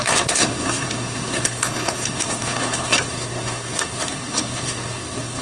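Small metal clicks and taps as a battery hold-down bracket and its nut are fitted by hand inside a metal emergency-light housing: a quick cluster of clicks at the start, then scattered single ticks.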